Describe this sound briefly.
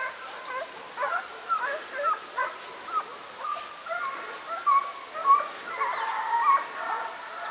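A pack of hare hounds baying in the distance as they trail a hare.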